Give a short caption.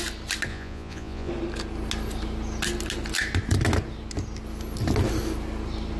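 Handling sounds from wiring work.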